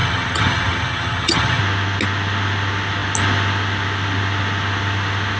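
About six scattered clicks from computer input, with the two loudest near one and two seconds in. Underneath is a steady low electrical hum and faint hiss.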